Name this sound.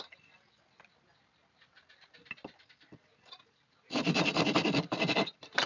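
hand saw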